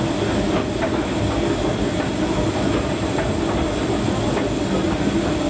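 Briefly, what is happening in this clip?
Steady running noise of a 1925 Baldwin steam locomotive moving slowly, heard from inside its cab: the engine and the wheels on the track, with light clicking mixed in.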